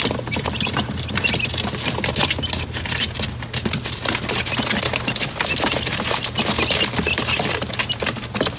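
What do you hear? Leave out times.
Quail chicks pecking at feed crumbles and at the plastic feeder and water trays: rapid, irregular light taps and clicks, over a low steady hum.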